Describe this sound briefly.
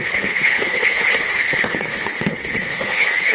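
Aerial firework shells bursting in a rapid barrage: many sharp bangs over a continuous crackling hiss.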